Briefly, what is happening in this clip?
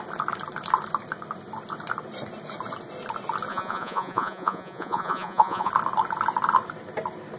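Hot coffee pouring from a single-cup coffee brewer in a thin stream into a ceramic mug, an irregular splashing trickle.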